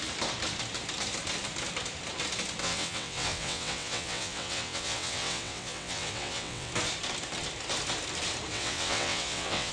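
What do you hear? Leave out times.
Hail pelting down in a heavy hailstorm.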